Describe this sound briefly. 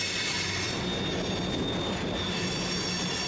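Freight cars of a CSX mixed freight train rolling past close by, the wheels rumbling on the rails with scattered clanks and clicks.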